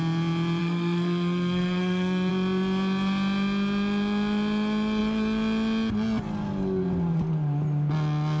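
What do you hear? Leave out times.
Mazda Miata race car's four-cylinder engine heard onboard, pulling up through the revs.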